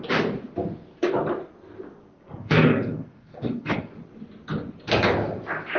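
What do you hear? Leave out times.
Table football (foosball) game in play: a string of irregular sharp knocks and clacks as the ball is struck by the plastic figures and rattles about the table.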